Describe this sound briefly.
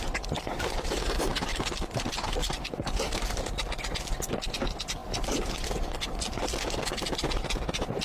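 Close-miked chewing of hard-boiled eggs coated in thick spicy sauce: wet smacking and a rapid run of small mouth clicks.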